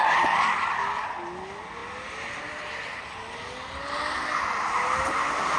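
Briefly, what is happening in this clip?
A car drifting: the engine revs rise again and again while the tyres squeal.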